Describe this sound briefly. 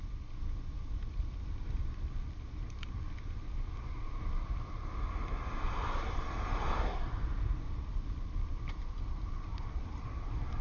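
Wind buffeting a handlebar-mounted action camera as a bicycle rolls along a paved road, with a faint steady whine under it. Cars pass in the other lane several times, each swelling and fading.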